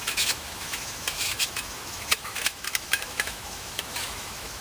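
An irregular string of light metallic clicks and taps as the thin perforated metal panels of a Trangia Triangle windshield are slotted and hooked together by hand.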